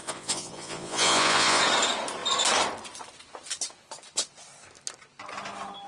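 A metal roller door rolls up with a loud rattle for about two seconds and ends in a clank. Scattered clicks and knocks follow, and near the end a steady electrical hum comes on.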